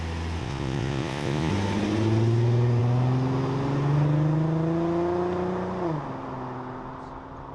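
2005 Porsche Cayenne (955) 3.2-litre V6 accelerating past and away, its engine note climbing steadily in pitch, then dropping sharply about five and a half seconds in as it shifts up a gear. It is loudest in the middle and fades a little as the car draws away.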